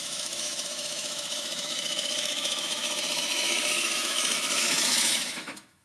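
Swardman Electra battery-powered reel mower running as it is pushed across the lawn, the electric motor and spinning cutting reel making a steady whir. The whir grows louder as the mower comes closer and stops abruptly at the very end.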